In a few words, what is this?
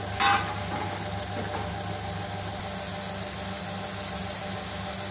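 stirring spoon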